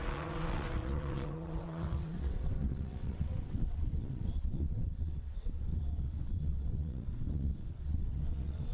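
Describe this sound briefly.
Audi S4 Avant's supercharged 3.0 V6 accelerating hard from a standing start.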